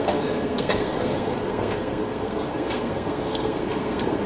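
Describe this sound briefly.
Soft, scattered clinks and scrapes of a metal spoon against a steel bowl and strainer as set curd is scraped out into a cotton cloth.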